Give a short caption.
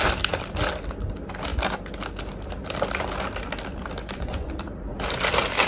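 Clear plastic bag crinkling and rustling as it is handled and pulled off a plush pillow.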